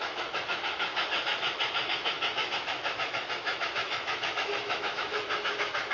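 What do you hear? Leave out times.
K-27 2-8-2 steam locomotive working across a truss bridge, its exhaust chuffing in a fast, steady rhythm with steam hiss, growing louder as it approaches.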